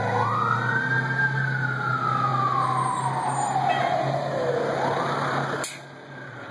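Fire engine's siren wailing in a slow rise and fall, up once and down to a low point before climbing again, over the steady running of the truck's engine. It breaks off abruptly about five and a half seconds in, and a fainter siren and traffic sound follow.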